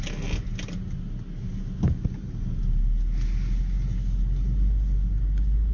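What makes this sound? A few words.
car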